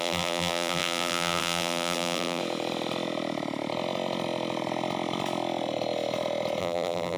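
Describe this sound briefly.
Two-stroke chainsaw idling unevenly.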